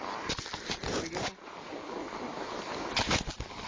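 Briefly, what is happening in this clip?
Handheld camera being handled outdoors: a steady rushing noise over the microphone with several knocks and bumps.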